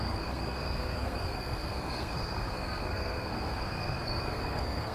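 Crickets trilling steadily in night ambience: a high continuous trill, with a fainter, lower steady tone that stops near the end, over a low background rumble.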